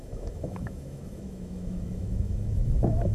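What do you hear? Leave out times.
Wind buffeting the microphone as a low, steady rumble.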